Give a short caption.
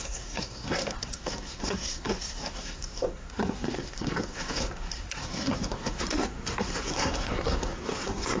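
Old aerial wiring loom being pulled through the bulkhead into the engine bay by gloved hands. Cables, connectors and plastic trim rustle, click and tap irregularly.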